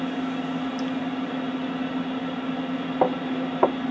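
Steady machine hum in the room, a low even drone with a held tone, with two short clicks about half a second apart a little after three seconds in.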